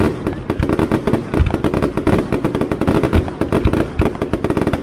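Fireworks display: aerial shells launching and bursting in rapid succession, a loud, dense, unbroken string of bangs and crackling.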